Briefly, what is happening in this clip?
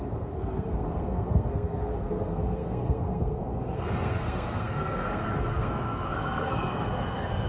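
Electric commuter train standing at an underground platform with a steady low rumble.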